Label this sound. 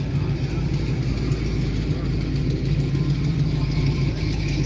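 car engine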